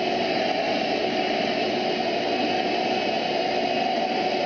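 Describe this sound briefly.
Stainless-steel Shop-Vac wet/dry vacuum running steadily, its hose nozzle drawing air over a cat's fur. A loud, even whoosh that holds without a break.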